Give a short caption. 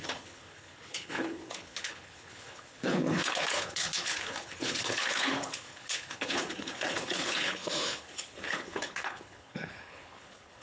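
Footsteps crunching and clattering over loose rubble and rubbish on a tunnel floor.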